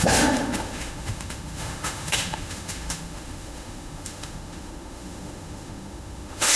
Athens, Greece-Velvendou - Afrodite looking for cats in the middleof the night...!!
Recorded with a Roland R-05.
Without an external micro.